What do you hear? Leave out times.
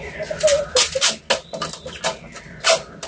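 Panasonic top-load washing machine running faintly.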